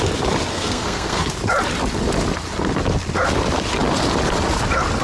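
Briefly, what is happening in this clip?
Large plastic tarp rustling and crinkling as it is lifted and handled, with grass and weeds brushing and trampled underfoot.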